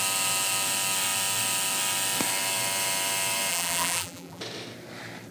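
Tattoo machine buzzing steadily as its needle works into the skin of a wrist, then cutting off suddenly about three and a half seconds in.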